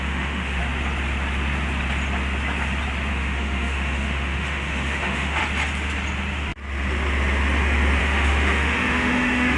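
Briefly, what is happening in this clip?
Kobelco SK50 mini excavator's diesel engine running steadily as the machine is driven on its tracks.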